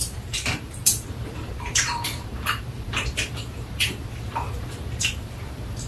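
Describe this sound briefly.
Metal chopsticks and spoons tapping and scraping against bowls during a meal: scattered light clicks and clinks at an irregular pace.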